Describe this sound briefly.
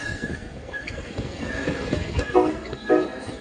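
COASTER bi-level commuter train rolling past, with steady wheel noise and a thin, steady wheel squeal.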